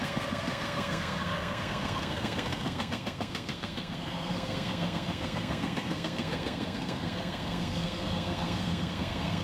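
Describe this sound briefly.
Freight train led by a GE CM44AC diesel-electric locomotive sounding its air horn for a road crossing: a series of blasts.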